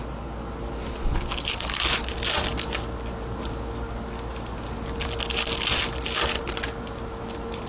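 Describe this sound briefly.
Foil wrappers of Panini Select trading card packs being torn open and crinkled by hand.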